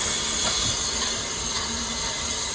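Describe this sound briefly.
Steam train moving past.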